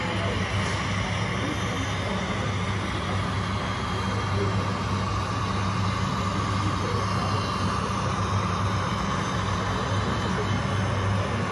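Steady vehicle-like drone with a strong low hum, from radio-controlled model trucks running, with no sudden noises.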